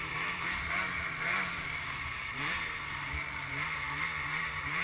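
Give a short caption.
Snowmobile engine running at high revs, its pitch rising and falling.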